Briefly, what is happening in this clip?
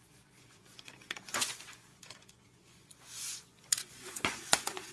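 Light, scattered clicks of a small screwdriver working a keyboard screw in a laptop's plastic case.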